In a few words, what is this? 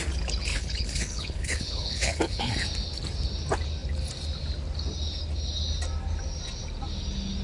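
animal chirping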